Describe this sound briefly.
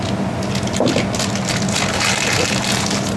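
Light rustling and crinkling of packaging being handled, with many small scattered clicks, over a low steady hum.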